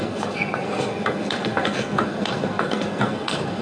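Table tennis rally: the plastic ball clicking sharply off rubber-faced bats and the table in a quick, irregular run of knocks, several a second.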